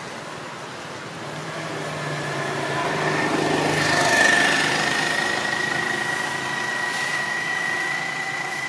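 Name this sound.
engine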